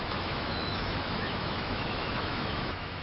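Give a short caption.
Small birds chirping in quick short high notes, some sliding sharply down, over a steady hiss of open-air background noise.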